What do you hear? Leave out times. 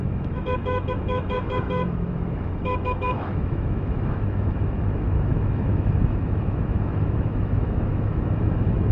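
Motor scooter riding along, its engine and the wind making a steady rumble.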